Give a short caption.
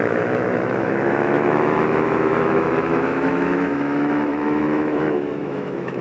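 Onboard sound of a flat-track racing motorcycle's engine at speed.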